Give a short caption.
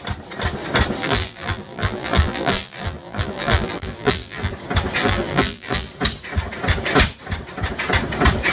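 50 hp Superior single-cylinder, horizontal sideshaft four-stroke gas engine with twin 7-foot flywheels, running slow with a steady train of sharp, regular beats.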